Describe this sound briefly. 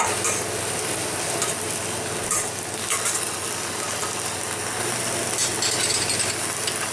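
Hot cast iron Dutch oven sizzling steadily as sliced potatoes, onions, celery and garlic are dropped in around a seared chicken.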